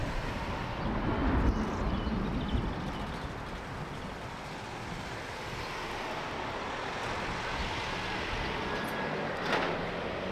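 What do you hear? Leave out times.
Street traffic noise.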